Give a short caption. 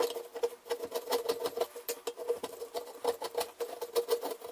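Hand file rasping back and forth over a plywood knife handle in quick, continuous strokes.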